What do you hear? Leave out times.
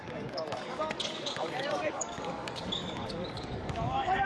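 Futsal ball being kicked and bouncing on a hard outdoor court, a series of sharp knocks.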